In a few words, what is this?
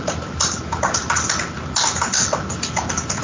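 computer keyboard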